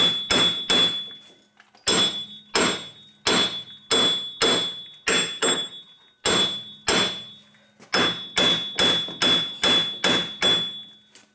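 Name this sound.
hammer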